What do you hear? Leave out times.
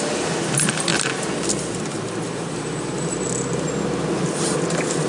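Suzuki Celerio hatchback driving at highway speed, heard from inside the cabin: a steady hum of engine and road noise.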